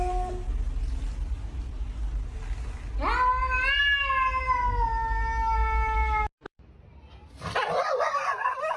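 Tabby cat meowing: the tail of one call, then a long meow of about three seconds that slowly falls in pitch. Near the end, a rough, noisy burst of about a second from a pair of dogs.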